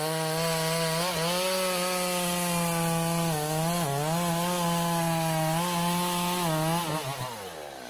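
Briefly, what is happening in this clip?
Two-stroke chainsaw cutting into a teak trunk near its base.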